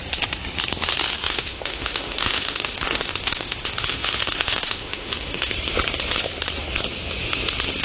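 Triangle kothi (tri-colour flower-pot fountain firework) spraying sparks: a hiss full of dense, rapid crackling pops from its crackling effect.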